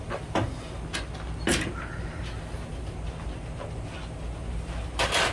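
A few scattered knocks and clunks from someone moving about and handling things at a workbench, the loudest a double clunk near the end, over a low steady hum.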